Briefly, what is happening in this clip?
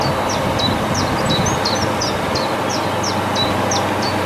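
SNCF BB 60000 diesel locomotive running as it approaches, a steady low engine hum.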